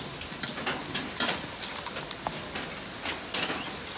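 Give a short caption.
Budgerigars pecking and scratching in a box of seed, a scatter of small clicks and rustles.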